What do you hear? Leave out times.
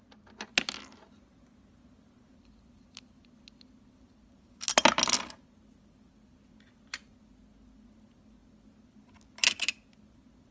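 Small clinks and clatters of miniature toy kitchenware being handled.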